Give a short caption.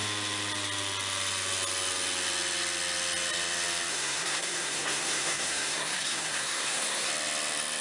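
Benelli Buzzer 65cc mini bike engine running fast and steady on its own, revving high without throttle, which the owner takes for an intake leak.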